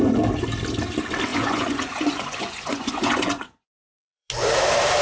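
A restroom urinal flushing: a sudden rush of water that churns for about three and a half seconds and cuts off. After a brief silence, a louder steady rushing noise with a steady hum starts near the end.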